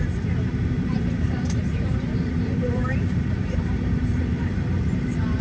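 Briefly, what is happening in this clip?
Steady low hum inside a Boeing 737-800 cabin on the ground, with one even tone running through it, and faint passenger chatter over the top.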